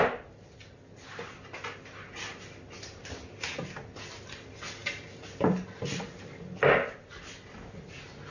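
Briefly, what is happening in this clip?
Plywood panels of a subwoofer cabinet knocking and clattering as they are fitted by hand.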